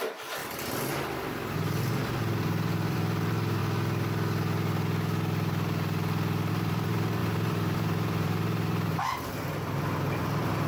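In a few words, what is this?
lawn mower engine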